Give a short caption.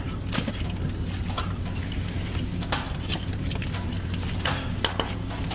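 A steady low hum with scattered light clicks and knocks.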